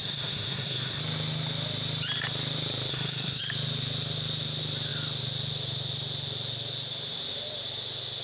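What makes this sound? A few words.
lory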